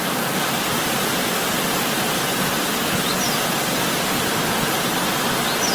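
Steady outdoor background hiss with no train passing, broken by a few faint, short, high bird chirps a few seconds apart.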